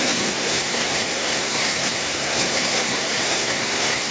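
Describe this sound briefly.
Torrential tropical rain pouring down in a steady hiss.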